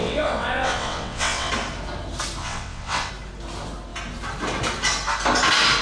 scaffolders at work
(Sony PCM D50)
7 August 2014, 15:35